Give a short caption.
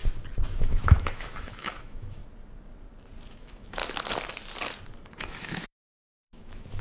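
A raccoon crunching and chewing baked cheddar cheese balls, in short bursts of crunches.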